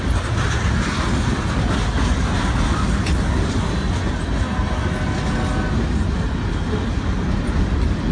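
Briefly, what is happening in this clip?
Mixed freight train of covered hopper cars and lumber flatcars rolling past close by: a steady rumble of steel wheels on the rails with continual clickety-clack from wheels crossing rail joints.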